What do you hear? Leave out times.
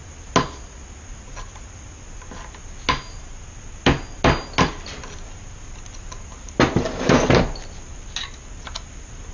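Hand tools clicking and clattering against a 66cc two-stroke engine's crankcase as its screws are worked out: irregular sharp clicks with a few short bursts of rattling.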